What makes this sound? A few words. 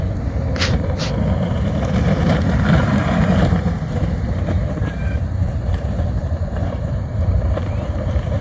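wind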